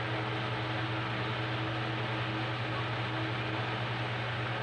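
Steady low electrical hum with an even hiss underneath, like a fan or motor running; no knocks or clicks stand out.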